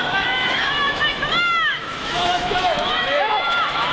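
Spectators at a short-track speed skating race shouting and cheering, several voices yelling at once in rising-and-falling calls, the loudest about one and a half seconds in. Skate blades scrape on the ice underneath.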